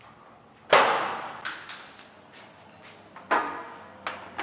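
A few sharp knocks and clatters from oscilloscope test leads and their clips being handled, each ringing out in the echoing shop. The loudest comes about a second in, with lighter ones later.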